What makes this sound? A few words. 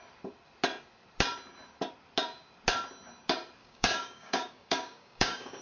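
hammer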